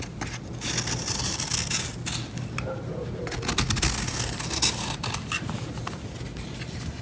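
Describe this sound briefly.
A knife blade shaving a dried cake of cleaning paste.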